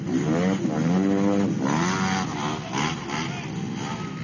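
Side-by-side UTV engine revving up and down as it pushes through deep, muddy water, with a steady hiss over it.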